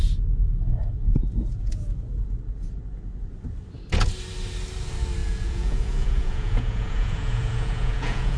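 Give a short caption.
Car rolling slowly with a low engine and road rumble.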